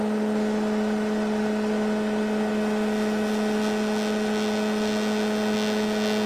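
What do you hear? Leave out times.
Spindle moulder spinning a large cornice profile cutter block free in the opening of a sacrificial fence: a loud, steady whine with several even tones.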